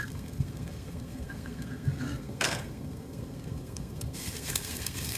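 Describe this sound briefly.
Wood kindling fire crackling and hissing in a fireplace grate.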